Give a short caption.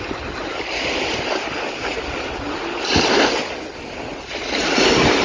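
Small Baltic Sea waves washing onto a sandy beach.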